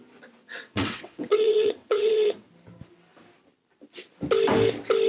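UK ringback tone of an outgoing call from a mobile phone on loudspeaker: two double rings (ring-ring), about three seconds apart, with the call still unanswered. A single thump comes about half a second before the first ring.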